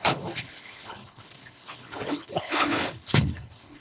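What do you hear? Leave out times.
Scattered knocks and thumps of gear being handled in a boat.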